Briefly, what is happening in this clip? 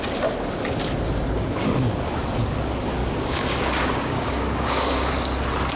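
Wind on the microphone and choppy sea water sloshing around a small boat.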